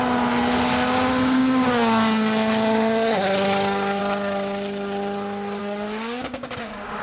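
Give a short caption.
M-Sport Ford Fiesta WRC rally car's 1.6-litre turbocharged four-cylinder engine.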